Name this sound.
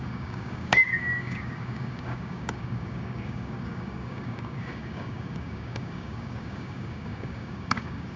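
baseball bat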